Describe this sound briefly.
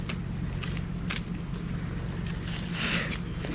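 Steady high-pitched insect chorus.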